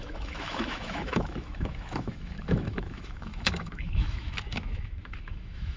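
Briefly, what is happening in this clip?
Water and wind noise around a kayak on the sea, the wind buffeting the microphone, with scattered knocks and clicks of handling.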